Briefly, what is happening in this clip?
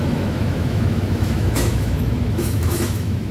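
A low, steady engine rumble from a running vehicle in the background, wavering slightly in pitch. Over it come a few sharp metal knocks and clicks.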